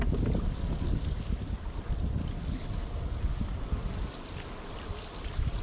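Wind buffeting the microphone in a strong breeze, over the rush and splash of choppy water around a paddle foil board. There are a few sharp splashes right at the start and again just before the end.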